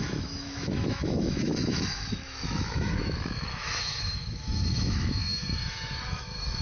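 Electric Mikado Logo 800 Xxtreme RC helicopter flying high overhead: a steady, thin, high-pitched whine from its motor and rotors. Uneven low rumbling gusts, loudest about a second in, run underneath.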